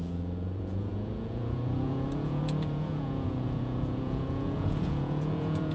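2020 Honda Fit's 1.5-litre four-cylinder engine accelerating hard from a standstill through its CVT in manual mode, heard inside the cabin. The engine note climbs and drops back in steps as the paddle shifters call up simulated upshifts.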